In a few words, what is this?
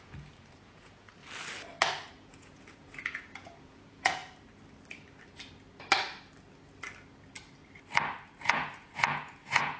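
knife chopping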